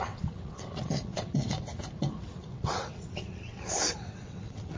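Epoxy hardener glugging out of an upended plastic gallon jug into a plastic measuring bucket: a string of soft, irregular glugs about every half second, with a short breathy hiss about four seconds in.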